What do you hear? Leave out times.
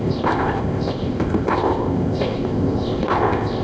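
Tennis ball being struck back and forth with rackets in a rally.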